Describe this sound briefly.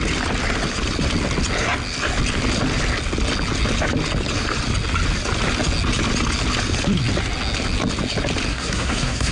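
Mountain bike riding over rough dirt singletrack: tyres rolling on dirt and rocks, with the bike rattling and knocking over bumps and a steady wind rumble on the handlebar camera's microphone.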